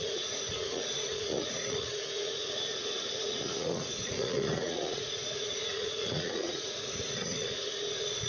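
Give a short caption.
Electric hand mixer running at a steady speed, its beaters whipping egg whites into a foam in a glass bowl: a constant motor whine with the churning of the beaters underneath.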